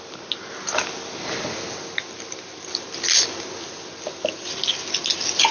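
Garlic cloves being broken off a bulb by hand: the dry papery skins crackle and crunch in a series of short, irregular crackles, the loudest a little past halfway.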